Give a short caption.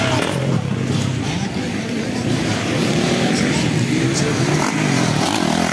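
Motocross dirt bike engines revving up and falling back again and again as the bikes race along the track and take the jumps, with a voice talking over them.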